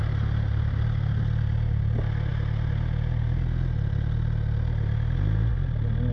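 Suzuki GSX-R1000 K7 inline-four engine running steadily, a constant low engine note with a slight wavering of pitch a little after five seconds in. A single short click sounds about two seconds in.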